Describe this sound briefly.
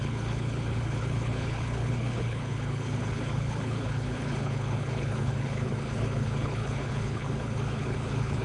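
ATV engine running steadily while riding along a dirt trail, heard from on board.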